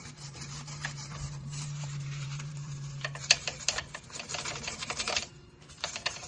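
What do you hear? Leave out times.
Hand wire brush scrubbing rust off the threaded stud of a car's front sway bar end link, a fast scratchy rasping to free up the seized nut. A few sharp metal clinks come through.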